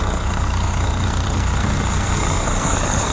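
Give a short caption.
A 2015 Volvo VNL truck tractor's Volvo diesel engine idling steadily, with a steady high whine above the low idle.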